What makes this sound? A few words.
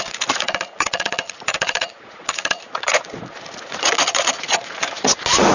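angle grinder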